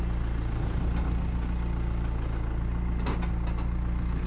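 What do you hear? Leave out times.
Terex TX760B backhoe loader's diesel engine running under hydraulic load as the backhoe digs through demolition debris, with occasional knocks and clatter of debris.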